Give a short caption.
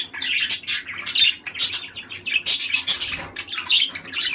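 Budgerigars chattering and warbling in a dense, nearly unbroken run of quick chirps and squawks. These are the mating-season calls of a courting pair.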